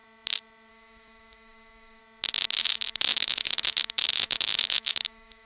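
The quanta output of a Steady State Fate Quantum Rainbow 2 analog noise module: a dense, irregular crackle of random clicks like vinyl crackle. After a single click about half a second in, the crackle starts about two and a half seconds in, runs for about three seconds and stops abruptly.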